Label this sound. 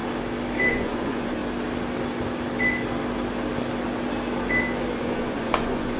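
air conditioner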